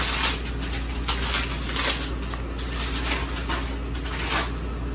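Dry thin spaghetti being pulled from its plastic packet and handled: about five short rustling, crackling bursts over a steady low hum.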